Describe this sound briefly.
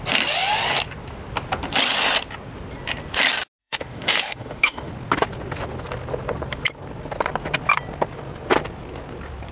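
Hand work taking the shroud off a Briggs & Stratton V-twin lawn tractor engine: scattered sharp clicks, metallic clinks and scrapes of screws, the fan screen and the housing coming off, with a few longer scraping bursts early on.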